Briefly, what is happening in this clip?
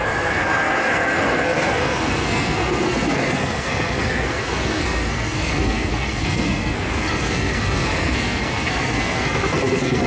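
A freight train hauled by an EF66 electric locomotive passing close by.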